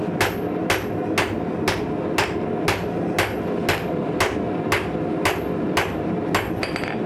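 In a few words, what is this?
forging hammer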